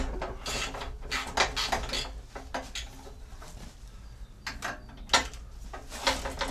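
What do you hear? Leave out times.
Hand tools and loosened fittings worked on a car's stripped front end around the radiator and condenser support: irregular clicks, clinks and scraping of metal and plastic parts.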